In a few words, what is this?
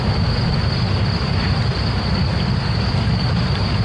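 diesel locomotive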